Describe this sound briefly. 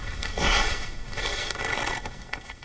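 Handling noise as the camera is picked up and moved around the chainsaw: rustling and shuffling.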